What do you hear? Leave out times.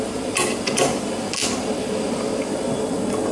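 Small metal lock key pins being handled.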